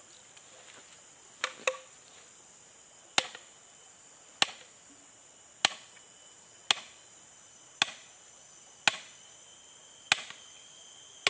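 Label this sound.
chopping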